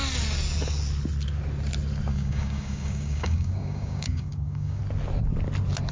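A cast with a spinning or baitcasting rod and reel: the reel whirs with a falling whine for about a second as line pays out, then a few sharp clicks from the reel as the lure is worked back. A steady low hum runs underneath.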